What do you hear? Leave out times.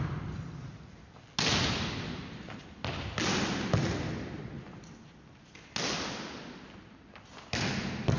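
Volleyballs being hit and dug in a rapid defensive drill.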